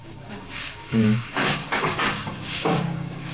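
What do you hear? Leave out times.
Metal clanks and knocks as the steel hexagonal mould of a manual paving-block press is tilted and pulled out of its frame: several sharp knocks.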